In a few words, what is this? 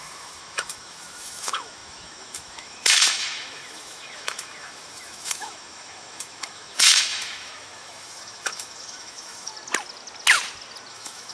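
whip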